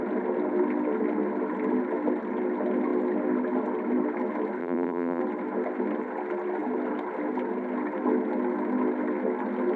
Singing Fountain, Prague Castle
The singing fountain at Belveder within Prague Castle was cast in the 1560s from bronze mixed with bell metal. The water jets produce a complex of tones that are best heard by ear from underneath. This recording was made by a hydrophone in the fountain pool.